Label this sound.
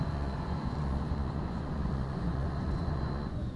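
boat engine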